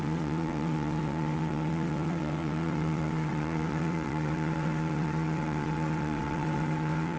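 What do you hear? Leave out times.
Motorboat's outboard engine running at a steady cruising speed, one unchanging pitch over a constant rushing noise.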